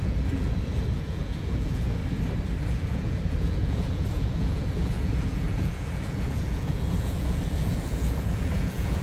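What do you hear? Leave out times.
Freight cars rolling past: a steady rumble of steel wheels on rail, with some clickety-clack.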